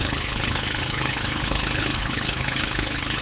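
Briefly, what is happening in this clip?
Outrigger fishing boat's engine running steadily while the boat is under way, an even drone over the hiss of water along the hull.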